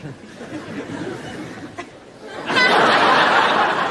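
Studio audience laughing: scattered chuckles and murmur, then a loud wave of laughter breaks out about two-thirds of the way in and carries on.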